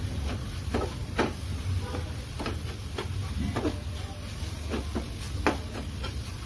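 Metal spatula clicking and scraping against a steel frying pan as greens, onion and chillies are stirred while sautéing: light irregular knocks, about one or two a second, over a low steady hum.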